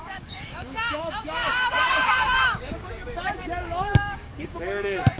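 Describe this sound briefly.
Voices of players and spectators calling out across a soccer field, too far off to make out.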